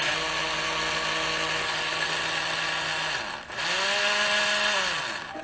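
Countertop blender grinding ginseng, milk and honey into a smooth liquid marinade. The motor runs steadily and winds down about three and a half seconds in. It then runs again in a short second burst that speeds up and slows to a stop near the end.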